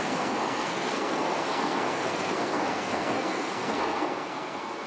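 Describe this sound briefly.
Yellow Berlin U-Bahn train pulling out of an underground station.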